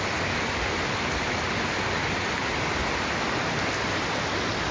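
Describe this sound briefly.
Heavy rain falling steadily, a constant even hiss.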